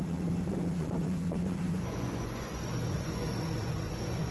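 Jet boat engine running steadily at speed on the water, with wind on the microphone. About two seconds in, the engine note changes and a thin high whine joins it.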